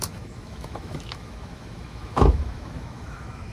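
A vehicle door shut with one heavy thump about two-thirds of the way through, after a couple of light clicks near the start, over a steady low rumble.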